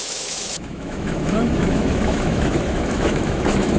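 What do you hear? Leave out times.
Steady hiss of rain.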